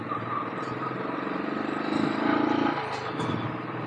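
Royal Enfield Classic 350's single-cylinder engine running under load as the motorcycle climbs a steep hill road. It grows louder for about a second around the middle, then settles back.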